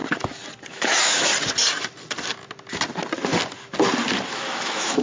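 Cardboard shipping cases being slid across and set down on a table, with scraping stretches and a few sharp knocks.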